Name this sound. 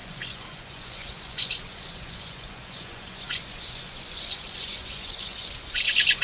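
house martin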